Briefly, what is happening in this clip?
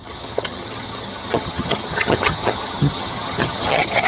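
Red plastic engine cover of a backpack engine blower being handled and fitted back over the engine: scattered plastic clicks, knocks and rattles.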